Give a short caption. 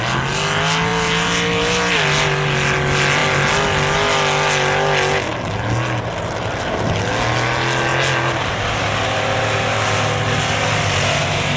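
Lifted mud trucks' engines revving hard on a dirt course, the pitch rising and falling again and again as the throttle comes on and off.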